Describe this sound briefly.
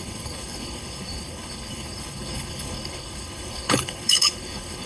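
Insects chirring steadily in a high, even pulse, with a few sharp knocks as ingredients and utensils go into a metal cooking pot.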